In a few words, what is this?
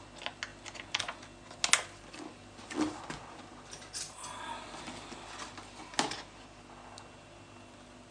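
food handling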